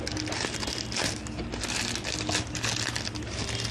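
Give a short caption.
Wrapping around a phone charger being crinkled and pulled off by hand: continuous rustling and crackling with many small sharp crackles.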